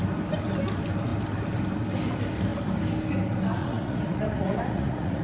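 A baby spa tub's bubble jets running steadily: a constant low motor hum over churning, bubbling water.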